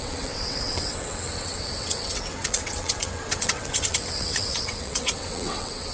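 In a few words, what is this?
ratchet strap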